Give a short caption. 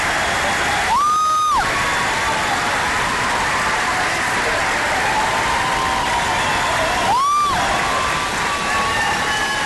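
Theatre audience applauding steadily and loudly, with cheering voices throughout and four loud calls rising above the clapping.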